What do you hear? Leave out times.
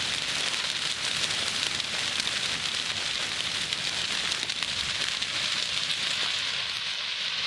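Dry prairie grass (bluestem and switchgrass) burning in a prescribed burn, the flame front making a loud, dense crackling hiss much like heavy rain.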